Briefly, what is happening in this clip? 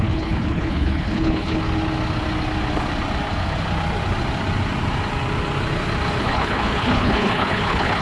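2018 Isuzu NQR truck's engine idling steadily.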